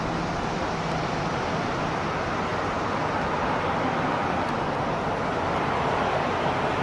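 Embraer EMB-120 Brasilia twin-turboprop airliner landing, its engines and propellers giving a loud, steady roar as it flares and touches down.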